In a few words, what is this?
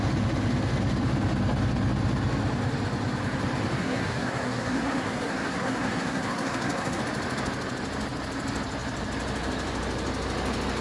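diesel engine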